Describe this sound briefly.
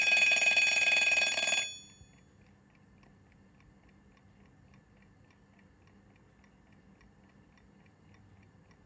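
Mechanical alarm clock ticking faintly and quickly.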